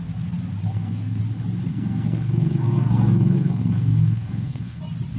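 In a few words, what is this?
paintbrush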